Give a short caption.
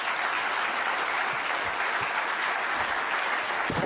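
Audience applauding steadily at the close of a talk.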